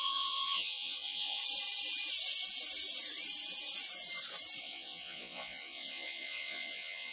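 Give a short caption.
Cordless drill spinning a felt buffing wheel against a black telephone housing.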